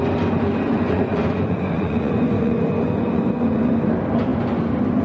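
A Luas tram (Alstom Citadis) running, heard from inside the passenger saloon: a steady rumble of the wheels on the rails, with a low motor whine that rises a little in pitch in the first few seconds.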